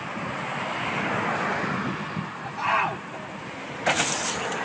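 Steady wind noise on the microphone, a brief shout about three seconds in, then a sudden crash about a second later as a person drops from a height and lands.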